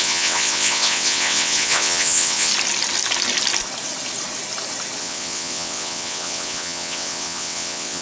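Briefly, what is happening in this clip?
Sweet potato fries deep frying in a small saucepan of hot oil: a dense, crackling sizzle.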